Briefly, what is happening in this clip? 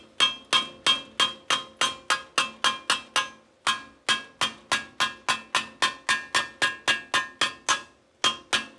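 Hammer striking the freshly welded galvanized steel pipe: a few single knocks.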